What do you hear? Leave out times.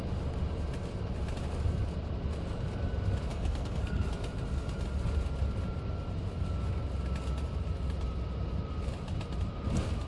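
Cabin noise inside an Embraer ERJ-145 regional jet landing: a steady low rumble of airflow and its rear-mounted Rolls-Royce AE 3007 turbofans.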